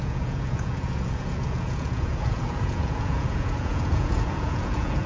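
A 1964 Ford Custom 500's rebuilt FE 390 V8 with dual four-barrel carburetors running at a steady cruise, heard from inside the cabin as a low, even rumble.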